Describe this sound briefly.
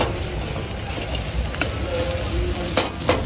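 Steel ladle scraping and knocking against a wok as fried rice is stir-fried, the rice sizzling in the hot pan. Irregular sharp knocks of the ladle on the steel rise above a steady low rumble.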